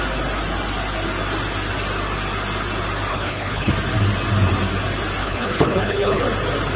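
Bottle filling and capping line machinery running with a steady mechanical hum. There are a few short knocks around the middle and one sharp click near the end.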